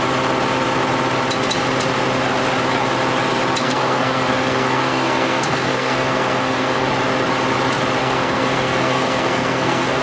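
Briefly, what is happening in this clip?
Hydraulic power unit of an H-beam pile extractor running steadily under load while the extractor's cylinders extend and pull the pile: an even, unchanging mechanical drone.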